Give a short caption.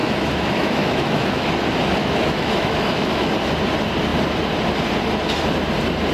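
Stockholm Metro C14 subway car running at steady speed, heard from inside the passenger car: an even rumble of wheels on rail, with a few faint clicks.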